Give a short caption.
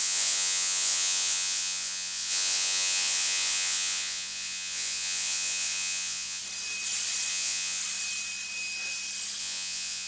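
Steam locomotive 3265, a 1901 engine, hissing steam loudly and continuously as it readies to depart, the hiss swelling and easing in waves.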